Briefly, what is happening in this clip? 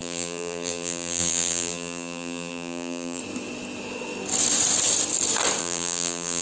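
Thin plastic shopping bag crinkling and rustling as it is handled and the grocery packets inside are shifted.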